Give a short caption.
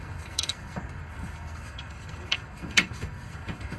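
Light metallic clicks and knocks as the 8th-generation Honda Civic's rear brake caliper is handled and seated over the new pads.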